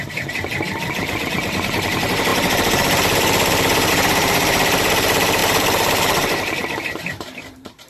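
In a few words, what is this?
embroidery machine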